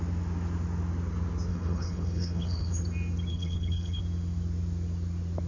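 A steady low hum, with a few faint high-pitched chirps between about one and three and a half seconds in.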